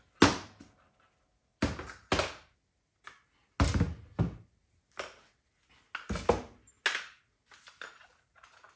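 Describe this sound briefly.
Wooden boards and a pocket-hole jig being handled and set down on a workbench.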